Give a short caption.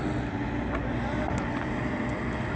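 Steady low hum with a few sharp knocks.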